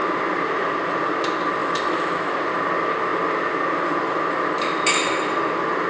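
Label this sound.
shock absorber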